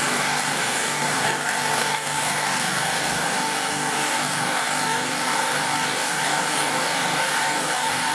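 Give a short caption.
The Tecumseh small engine of a hydraulic log splitter runs steadily, its note shifting now and then as the splitter works. A few sharp cracks of wood splitting come through over it.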